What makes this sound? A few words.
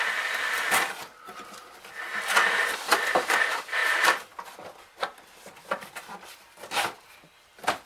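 plastic part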